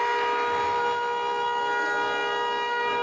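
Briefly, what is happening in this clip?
Sounds of a basketball game in an echoing gym: the ball bouncing on the court and players' voices.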